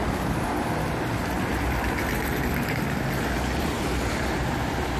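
Road traffic on a city street: cars and vans passing close by, their engine and tyre noise making a steady, fairly loud rush. Near the end a low, steady engine hum joins in.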